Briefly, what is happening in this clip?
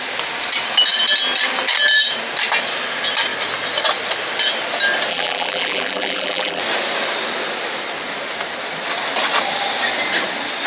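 Metal hole-cutter bits clicking and clinking as they are handled and fitted to a drill.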